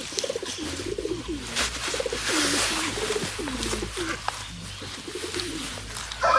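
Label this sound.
rooster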